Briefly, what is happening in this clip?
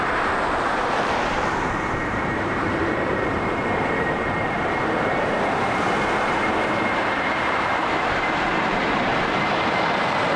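Jet airliner engines, a loud steady rush of engine noise.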